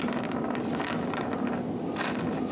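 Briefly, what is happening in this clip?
Surgical suction tube drawing up blood and fluid: irregular crackling and sputtering clicks over a steady low hum.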